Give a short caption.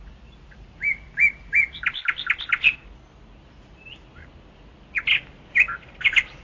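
A songbird singing.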